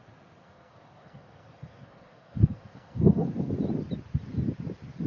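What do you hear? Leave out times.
Wind buffeting a phone's microphone.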